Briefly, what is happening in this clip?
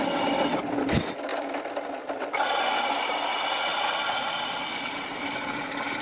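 Drill press running with a steady whine while a twist drill bores a bolt hole through a cast iron cylinder head flange.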